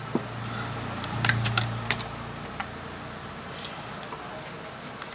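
Sharp plastic clicks and handling knocks as a battery is seated in a feature phone and its plastic back cover is handled and pressed on, with a bunch of clicks about one and a half seconds in and a few scattered ones after. A low hum sits under the first two seconds.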